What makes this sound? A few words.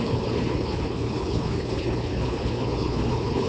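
train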